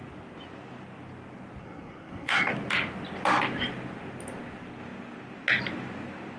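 Four sharp clicks, each with a brief ring: three within about a second near the middle, then one more about two seconds later, over a faint low hum.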